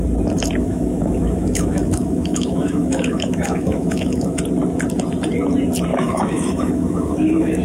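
Chihuahua licking and chewing soft wet dog food off fingers: quiet, irregular wet smacks and clicks of its tongue and mouth.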